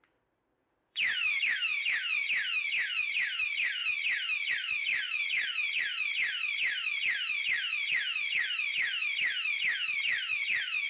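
Anti-theft alarm padlock's built-in siren, rated 110 dB, set off by tampering with the lock: a very loud repeating wail of falling sweeps, about four a second. It starts about a second in and cuts off near the end.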